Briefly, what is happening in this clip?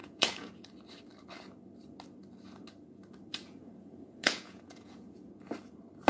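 Soft rustling and rubbing from a long rubber modeling balloon being handled and worked, with a few sharp clicks scattered through at irregular times.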